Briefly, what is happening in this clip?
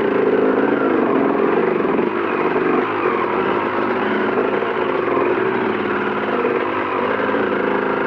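Enduro dirt bike engine running continuously, its pitch wavering up and down a little.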